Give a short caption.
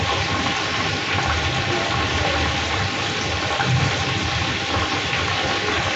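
Chicken pieces frying in an iron kadhai.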